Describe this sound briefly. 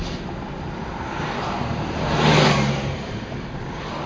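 Steady road and engine noise inside a moving car, with a city bus passing close alongside.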